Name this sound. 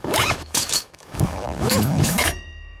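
knocking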